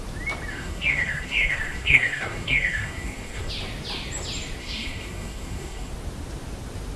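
A songbird singing faintly: a short note, then four clear notes each sliding down in pitch at about two a second, then a quicker run of four higher falling notes.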